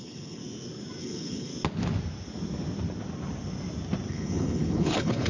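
Maltese beraq firework shells going off: one sharp bang about one and a half seconds in, followed by a low rolling rumble, then three bangs in quick succession near the end.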